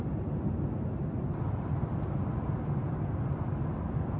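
Airliner cabin noise in flight: a steady, loud, low rush of jet engines and airflow.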